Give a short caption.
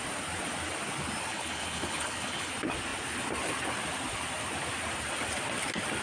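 Water of a stream running steadily, with a few sharp clicks or knocks now and then.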